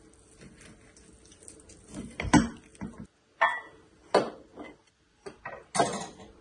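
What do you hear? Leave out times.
Metal knife and cake server clicking and scraping against a porcelain cake stand while a baked quiche is cut and a slice is lifted: a scattered series of sharp taps and clinks.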